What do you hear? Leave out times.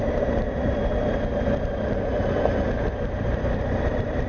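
Motorcycle engine, the boxer twin of a BMW R 1250 GSA, running on the move.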